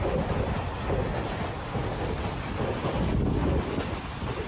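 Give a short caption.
Container freight train hauled by an EF510 electric locomotive passing through a station without stopping.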